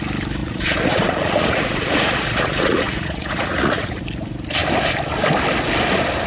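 Water splashing and sloshing in irregular surges as a woven bamboo basket is plunged into shallow muddy water and scooped back out.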